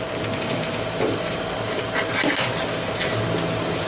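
Shoemaking knife slicing off the lining allowance along the edge of a leather shoe upper: a few faint, short scratchy cuts, the loudest pair about two and a half seconds in.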